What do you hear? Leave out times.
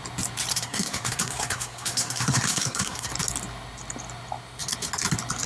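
Typing on a computer keyboard: a long run of faint key clicks.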